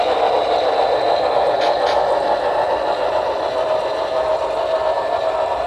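Model passenger train rolling past on the layout track: a steady whir of small wheels and motor, with two light clicks about one and a half seconds in, easing off slightly toward the end.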